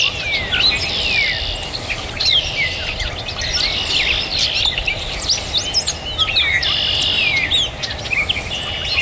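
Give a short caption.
Several songbirds singing together.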